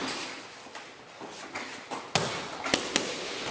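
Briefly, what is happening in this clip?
Boxing gloves and kicks smacking into leather focus mitts and a belly pad during punch-and-kick combinations: about ten sharp slaps at an uneven pace, several coming in quick runs of two or three.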